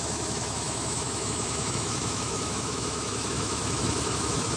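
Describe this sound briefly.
Tractor diesel engine running steadily, driving a tube-well pump through a shaft. Water gushes from two outlet pipes into a channel.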